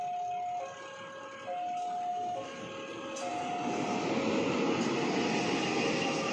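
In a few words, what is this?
level crossing alarm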